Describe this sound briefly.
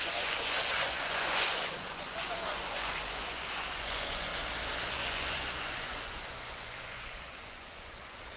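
Boeing 737-800 airliner with its two CFM56 turbofan engines, landing.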